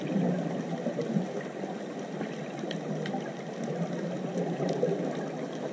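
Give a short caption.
Underwater ambience picked up by a GoPro in its waterproof housing: a steady, muffled rush of water with a few faint clicks.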